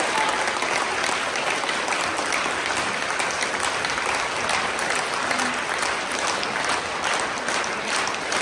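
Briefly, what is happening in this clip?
Audience applauding after a chamber string performance.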